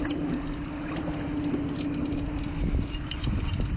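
Boat motor running with a steady hum, under wind buffeting the microphone; scattered small clicks and a knock a little under three seconds in.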